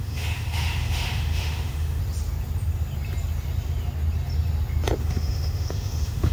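A steady low rumble runs under everything. A few sharp clicks come about five seconds in and again near the end as a macaque picks at a pile of soft yellow fruit with her hands.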